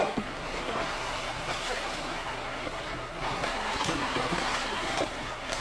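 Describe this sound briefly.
Water splashing and churning around a canoe's hull and paddles as an orca rolls against the side of the canoe.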